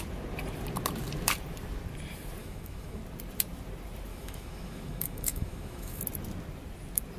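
Sporadic small cracks and clicks of a cooked crab's shell being broken open by hand to get at the leg meat.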